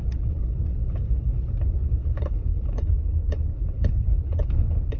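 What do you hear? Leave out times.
Car driving slowly, heard from inside the cabin: a steady low road and engine rumble.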